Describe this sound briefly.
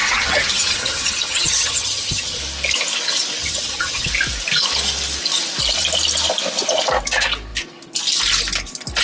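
Kitchen faucet running into a bowl of raw shrimp in a stainless steel sink, water splashing and sloshing as the shrimp are rinsed by hand and the bowl is tipped to drain.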